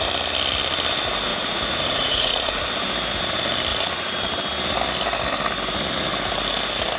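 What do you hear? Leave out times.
Electric hand mixer running steadily, its beaters whipping egg yolks and sugar.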